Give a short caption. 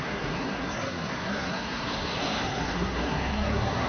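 Road traffic.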